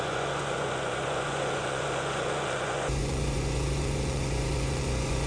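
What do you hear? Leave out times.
An engine running steadily with an even hum.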